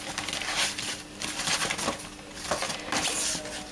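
Paper seed packets being flipped through and pulled from a plastic tray: a run of irregular rustles and crinkles, the sharpest near the end, over a faint steady hum.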